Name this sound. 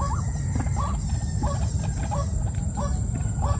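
waterhen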